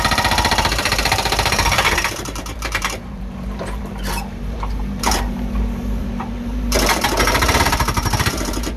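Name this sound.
hydraulic breaker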